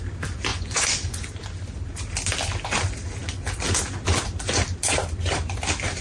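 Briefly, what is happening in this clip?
Slime being mixed and squished: a run of faint sticky clicks, pops and crackles.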